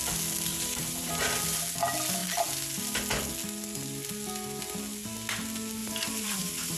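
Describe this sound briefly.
Asparagus sizzling as it sautés in a nonstick frying pan over medium heat, stirred and turned with a silicone spatula. There are a few sharp knocks against the pan.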